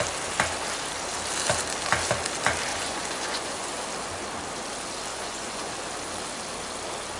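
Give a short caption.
Chicken frying and sizzling in a skillet on a portable gas burner, with scattered clicks and scrapes of utensils in the pan.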